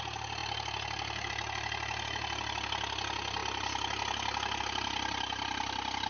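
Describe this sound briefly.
Swaraj tractor's diesel engine running steadily under load as it pulls a rotavator tilling the soil.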